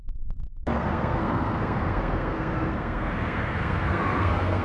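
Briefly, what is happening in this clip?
Road traffic.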